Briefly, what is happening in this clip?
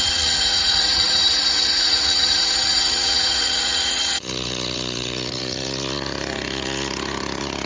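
Small lawn-mower petrol engine on a homemade tracked robot mower running steadily, its pitch dipping briefly and recovering now and then.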